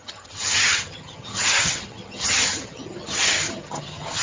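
A long-bristled hand broom swishing over a wet floor in steady strokes, five sweeps about a second apart.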